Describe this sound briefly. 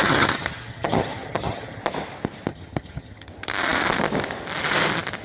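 Aerial fireworks going off close by in quick succession.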